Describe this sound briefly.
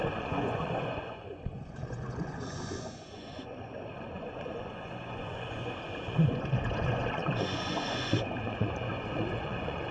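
Scuba breathing heard underwater.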